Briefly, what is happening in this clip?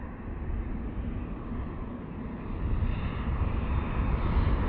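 McDonnell Douglas MD-80-series jet airliner passing close on landing approach, its two tail-mounted Pratt & Whitney JT8D turbofans giving a loud, steady rumble.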